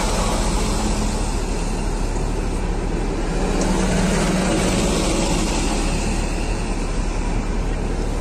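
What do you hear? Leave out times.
A column of military trucks passing one after another on a wet road.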